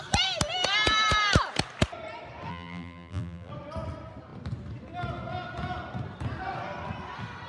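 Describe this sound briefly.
Game sounds in a school gymnasium: a basketball bouncing on the hardwood floor, spectators' voices, and several stretches of high, sharp squeaks from players' sneakers on the court, all echoing in the hall.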